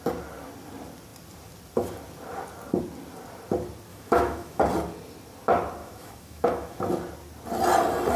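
A perforated metal spatula scrapes across a pan as wheat flour is stirred while it dry-roasts in a little ghee. There are about ten short scrapes at uneven intervals, with a longer scrape near the end.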